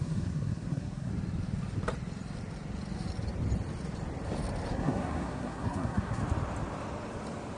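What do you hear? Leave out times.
Motor vehicle running with steady road noise and a low engine hum.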